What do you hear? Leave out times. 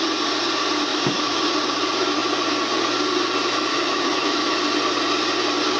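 Rancilio Rocky burr coffee grinder running on white minute rice, its burrs set to just about touching, grinding the rice to flour to scour the burrs: a steady grinding whir over a low motor hum.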